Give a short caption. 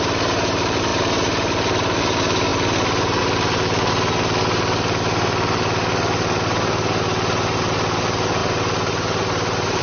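Small single-cylinder 7 hp diesel engine running steadily, belt-driving a hammer mill that is grinding dry animal manure. The engine and the mill's rotor make one continuous, unvarying mechanical din.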